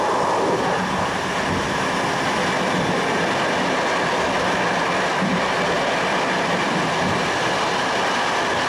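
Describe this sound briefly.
A passenger train running at speed: the steady rolling noise of its wheels on the rails.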